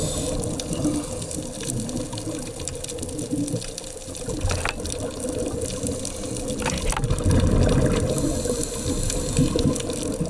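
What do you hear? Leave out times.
Underwater sound of a scuba diver breathing through a regulator.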